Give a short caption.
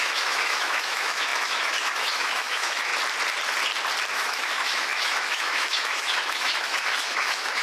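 An audience applauding, many hands clapping at a steady level throughout.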